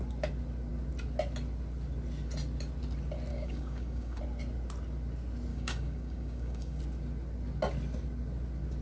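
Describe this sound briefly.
Eating at a table: scattered sharp clicks and light clinks of plates and utensils.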